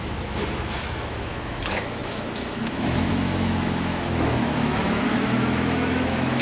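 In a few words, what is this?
car engine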